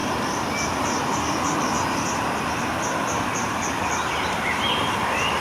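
Insect chirping in an even pulsing rhythm, about three pulses a second, over a steady low background rush. A few faint bird chirps come in about four and a half seconds in.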